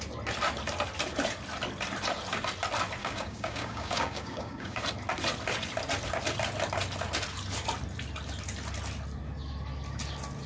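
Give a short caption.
A dog splashing about in a plastic basin of water.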